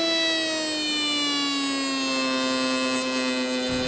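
Table-mounted router spinning a lock miter router bit: a steady high whine that drops in pitch over about the first two seconds and then holds. The motor is slowing under load as the bit cuts into the workpiece.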